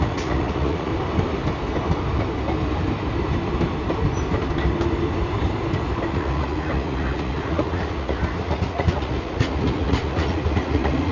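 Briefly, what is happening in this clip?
ICF passenger coaches of an Indian express train rolling past close by, the wheels clattering over the rail joints in a steady run of clicks and knocks over the running noise of the train.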